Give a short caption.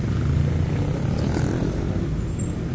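Motorcycle engine running while riding, its pitch drifting up and down with the throttle, under steady wind and road noise.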